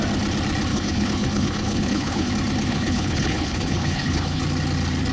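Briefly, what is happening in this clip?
Nissan CA18DET turbocharged twin-cam four-cylinder idling steadily.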